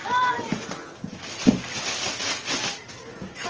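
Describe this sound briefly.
Crinkling and rustling of plastic kite sheets and metallic tinsel fringe being handled and pressed flat, with voices, including children's, in the background.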